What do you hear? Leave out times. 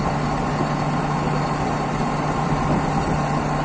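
ChTZ crawler bulldozer's diesel engine idling steadily with a constant low drone; the operator says this engine keeps stalling.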